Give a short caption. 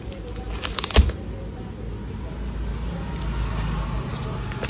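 Thin plastic bag crinkling and rustling as a puppy noses and chews at it, with three sharp crackles.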